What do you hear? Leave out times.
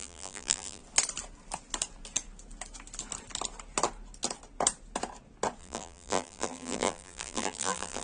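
Plastic fish-transport bag of water being handled, its plastic crackling in irregular sharp clicks.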